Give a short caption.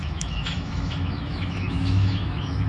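Small birds chirping and twittering, many short quick calls, over a steady low hum.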